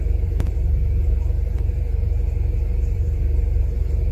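Vehicle engine idling, a steady low rumble with a fast even pulse, and a single light click of a scan-tool button about half a second in.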